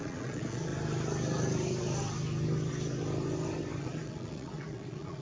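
A passing engine hum that grows louder toward the middle and then fades away.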